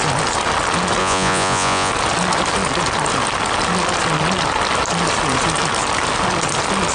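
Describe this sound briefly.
Steady water-like hiss, like rain or boiling water, with a faint, muffled low voice speaking indistinctly underneath: the layered spoken affirmations of a subliminal track.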